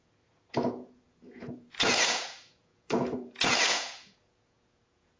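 Milwaukee M18 Fuel 18-gauge cordless brad nailer firing brads into pine blocks: two loud sharp shots about a second and a half apart, each a moment after a shorter, quieter sound from the tool.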